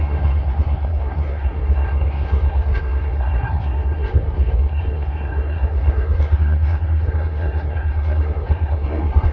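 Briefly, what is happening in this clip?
Container wagons of a TasRail freight train rolling past: a steady low rumble with scattered clicks and knocks from the wheels, and a faint steady high tone over it.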